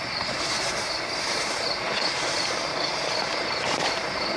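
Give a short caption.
Crickets chirping in a steady, evenly pulsed high trill over outdoor ambience, with a few faint clicks and knocks.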